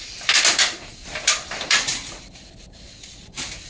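A run of sharp knocks: three in quick succession about half a second in, then two more over the next second and a half.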